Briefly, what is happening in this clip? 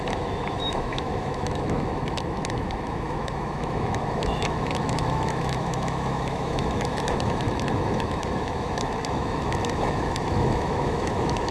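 Two-wheeler ride in traffic heard from a camera mounted on the bike.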